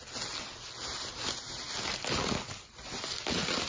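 Green plastic bubble wrap crinkling and rustling as it is pulled off the blade of a gold-painted shovel, in irregular bursts that are loudest about two and three and a half seconds in.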